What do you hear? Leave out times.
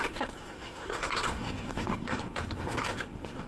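Paper scraps being handled and shuffled on a wooden table.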